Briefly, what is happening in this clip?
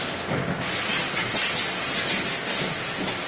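Woodworking machinery in a particleboard panel workshop running with a loud, steady hiss and scattered knocks of boards being handled.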